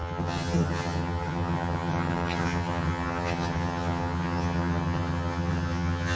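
Steady low engine rumble of road traffic, growing louder near the end, with a few light clinks of a metal spoon against jars.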